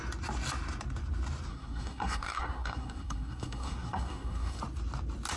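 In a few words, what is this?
craft knife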